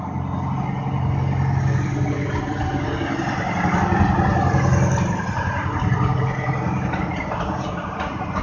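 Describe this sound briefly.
Pakistan Railways ZCU-20 diesel-electric locomotive on a departing passenger train.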